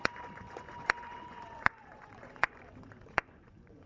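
A long, high-pitched cheer from the audience, held steady for about two and a half seconds and then falling away. Over it, five sharp, loud handclaps close by, evenly spaced a little under a second apart.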